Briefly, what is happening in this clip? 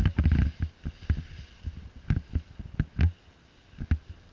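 Wind buffeting the pilot's camera microphone.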